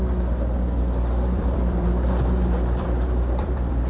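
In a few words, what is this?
earthmoving machinery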